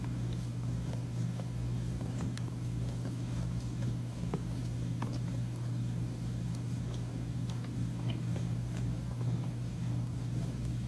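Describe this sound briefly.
Calico mother cat licking her newborn kitten clean: soft, scattered wet clicks of her tongue.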